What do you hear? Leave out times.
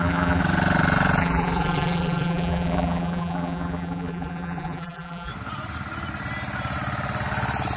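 Two-wheel walking tractors pulling trailers pass one after another, their small single-cylinder engines chugging with a rapid knock, swelling louder as each one goes by. Crowd voices murmur underneath.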